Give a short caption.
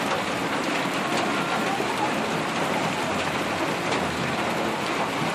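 Hailstones falling steadily and hitting the ground: a dense, even patter of small impacts that stays loud and unchanged throughout.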